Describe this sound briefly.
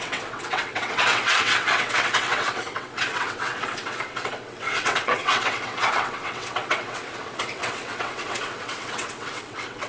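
Umbrella cockatoo chewing and tearing at a cardboard tube.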